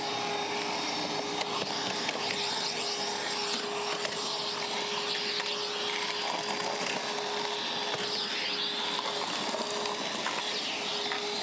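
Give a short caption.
Milwaukee M12 FUEL 1.6-gallon cordless wet/dry vacuum running steadily on a full 12-volt battery: a constant motor whine over the rush of air.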